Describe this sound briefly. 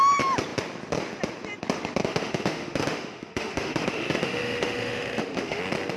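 Fireworks going off in a fast, continuous run of pops and crackles as the shots burst overhead.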